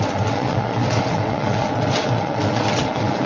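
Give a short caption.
Water at a rolling boil in an enameled cast-iron Dutch oven on a glass-top range: steady bubbling with many small irregular pops, over a low steady hum.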